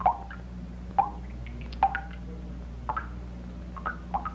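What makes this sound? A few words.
water drip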